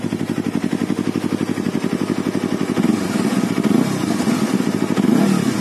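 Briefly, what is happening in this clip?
Yamaha R25's 250 cc parallel-twin engine running through an SC Project slip-on muffler.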